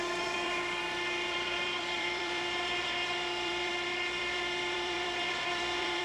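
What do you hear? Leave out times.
Okamoto ACC-12.24ST hydraulic surface grinder running in its grinding cycle, with the table and cross slide moving under hydraulic feed.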